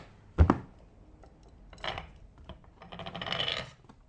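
Hand tools working on metal as the Broncbuster housing on a steering rack is taken off: two sharp clinks at the start, a short scrape about two seconds in, then about a second of rapid clicking near the end.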